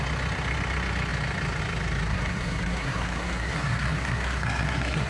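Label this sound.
tractor engine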